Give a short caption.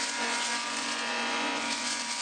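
A jointer running and planing the edge of a walnut board pushed across its cutterhead: steady, loud machine noise with the hiss of cutting.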